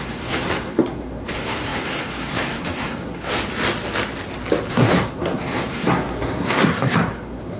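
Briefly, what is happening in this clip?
Plastic bags and bundled wiring harnesses crinkling and rustling as they are handled and packed into a cardboard box, with a few light knocks.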